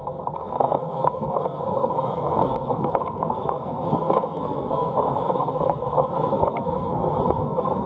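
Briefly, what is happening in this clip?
Steady rushing wind noise on the microphone while riding a cyclocross bike, with scattered small clicks and knocks from the bike over rough ground.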